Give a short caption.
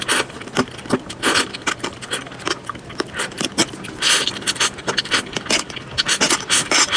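Slurping and chewing of noodles and enoki mushrooms in chili sauce: quick wet sucking slurps and mouth smacks at an irregular pace, with brief louder slurps now and then.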